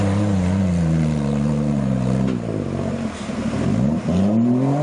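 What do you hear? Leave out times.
Off-road 4x4 engine revving up and down again and again as the vehicle ploughs through deep, muddy water.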